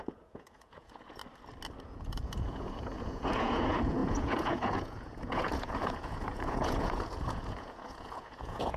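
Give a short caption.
Mountain bike riding fast down a dry dirt trail: tyres crunching and scraping over dirt, gravel and leaf litter, with the bike rattling and clattering over bumps.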